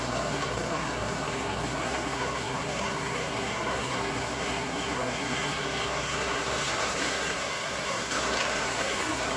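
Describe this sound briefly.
Small gasoline engine of a hydraulic log splitter running steadily at speed.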